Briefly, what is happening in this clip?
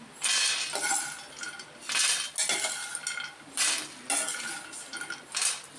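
Steel spoon scooping roasted fox nuts (phool makhana) out of a nonstick frying pan and tipping them onto a stainless steel tray.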